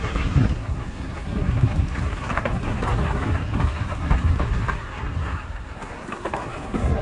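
Mountain bike descending a rocky dirt trail: wind buffets the microphone in a low rumble while the tyres crunch over gravel and the bike rattles and knocks over rocks and bumps.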